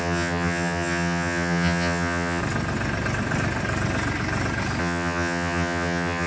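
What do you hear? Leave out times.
Farm tractor's diesel engine running steadily as it drives along a dirt track, heard from beside the driver's seat.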